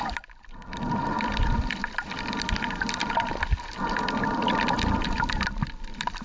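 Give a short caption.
Underwater noise heard through a submerged camera's microphone: muffled rumbling and sloshing of water with a faint steady hum underneath.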